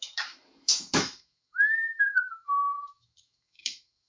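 A few sharp clicks and clatters of hand tools being handled, then a man whistling a short falling phrase of three notes, and one more click near the end.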